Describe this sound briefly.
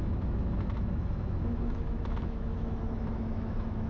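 Inside a moving city bus: a steady low rumble of engine and road.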